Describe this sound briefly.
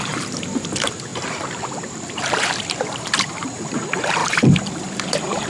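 Kayak paddling on calm water: scattered paddle strokes with splashes and drips, and light knocks of paddle on hull.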